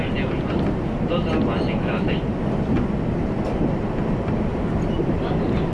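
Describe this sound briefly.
Running noise of a JR West 225 series 0 subseries electric train under way, heard from inside the car: a steady rumble of wheels on rail and motor noise, with a few louder surges.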